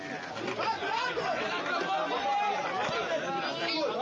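Several people talking at once: overlapping chatter, some voices raised.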